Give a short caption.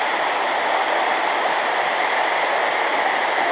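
Waterfall rushing: a steady, even roar of falling and running water that does not change.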